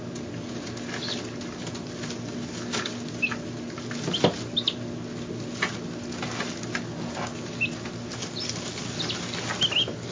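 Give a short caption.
Day-old guinea fowl keets peeping, short high chirps scattered throughout, over soft clicks and rustles of small feet and beaks in straw bedding.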